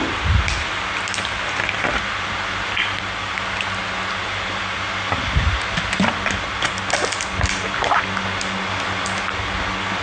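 Handling noise close to the microphone: irregular clicks, taps and knocks with cloth rustling, more of them in the second half, over a faint steady hum.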